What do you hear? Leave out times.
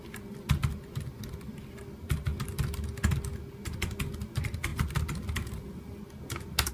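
Typing on the chiclet-style keyboard of an EPSON Direct Endeavor NY40S laptop: fast, irregular runs of key clicks broken by short pauses.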